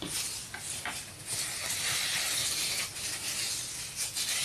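Plastic spoon stirring and scraping gold metallic slime on a clear plastic plate: faint sticky rubbing, with a few small clicks near the start and again near the end.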